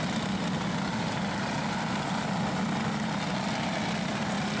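Racing kart engines, Briggs & Stratton Animal single-cylinder four-strokes, running together as a field of karts laps past, a steady buzz that wavers only slightly in pitch.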